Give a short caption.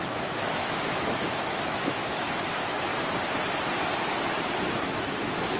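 Big surf breaking and washing over the shallows: a steady, loud roar of whitewater.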